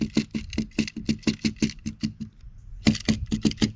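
A 3D-printed plastic speed loader with a Ruger Mark IV magazine in its base is tapped rapidly against a wooden table, about five knocks a second. This seats .22 LR cartridges down into the magazine. The knocks stop briefly about two and a half seconds in, then another quick run starts.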